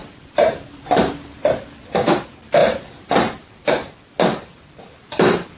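Two funnels, one metal and one plastic, knocked mouth-down on a wooden table as foley for a horse's hooves: evenly spaced clops about twice a second, with one short pause near the end.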